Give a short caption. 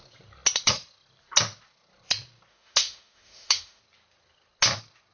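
Two metal-wheel Beyblade spinning tops colliding in a plastic stadium: about a dozen sharp metallic clacks at uneven intervals.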